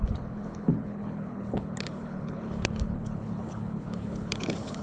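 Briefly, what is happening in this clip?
A steady low engine hum, with scattered sharp clicks and knocks over it.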